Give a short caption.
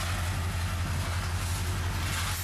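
Train of flatcars and a many-axled heavy-load car rolling past: a steady low rumble of wheels on rail.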